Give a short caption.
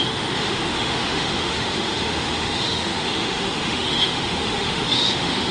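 Wild birds calling over a steady outdoor background hiss.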